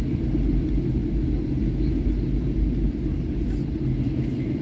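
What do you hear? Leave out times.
Steady cabin rumble of a Boeing 737-800 in descent: engine noise and airflow heard inside the cabin from a window seat by the wing, with a few faint clicks now and then.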